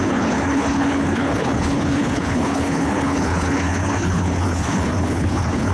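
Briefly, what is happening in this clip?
Siemens Combino tram running along the street, heard from inside the passenger cabin. A steady rumble of wheels and running gear is joined several times by a faint high whine that rises and falls.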